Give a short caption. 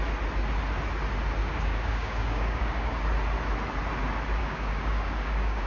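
Steady, even hum of city road traffic from a multi-lane road below, with a strong low rumble and no single vehicle standing out.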